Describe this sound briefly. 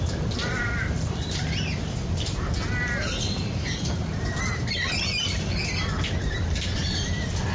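Garden birds calling repeatedly in short series of notes, with a few loud, harsh squawks spread through, over a steady hiss of light rain.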